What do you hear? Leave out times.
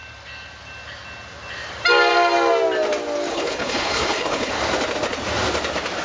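Diesel locomotive air horns on several passing passenger and freight trains, sounded in a few separate blasts, some dropping in pitch as the train goes by. Between the horns.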